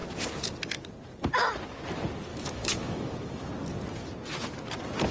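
A few sharp knocks and thuds, the loudest about one and a half seconds in and another near the end, over a steady hiss of wind and surf.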